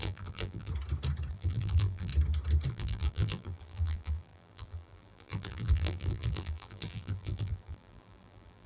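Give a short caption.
Typing on a Logitech MX Keys Mini's low-profile scissor keys: a quick, steady patter of soft key clicks with a light thud under them.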